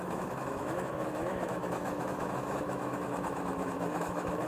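Ski-Doo snowmobile engine running steadily at low, near-idle speed as the sled creeps forward.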